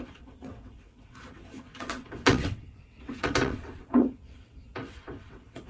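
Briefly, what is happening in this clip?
Rubber plucker fingers being pulled one by one into the holes of a plastic 5-gallon bucket: irregular knocks, taps and rubbing as the bucket is handled and shifted on the bench, some a little louder and more hollow-sounding than others.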